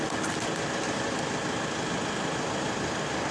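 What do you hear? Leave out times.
Steady road traffic noise.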